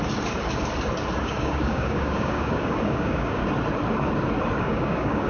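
Steady rumble and hum inside the cab of an R160A subway car, with a few light clicks in the first second and a half.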